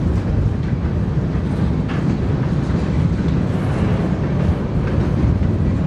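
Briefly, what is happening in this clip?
Freight train of empty covered hopper cars rolling past at low speed: a steady rumble of steel wheels on rail, with occasional clicks as wheels cross rail joints.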